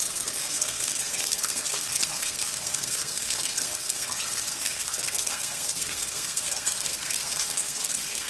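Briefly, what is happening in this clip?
Steady rain falling, an even hiss with many individual drops ticking close by.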